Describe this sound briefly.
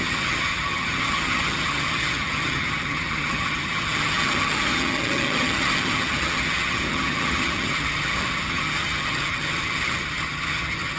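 Pit bike engine running as the bike rides along a dirt trail.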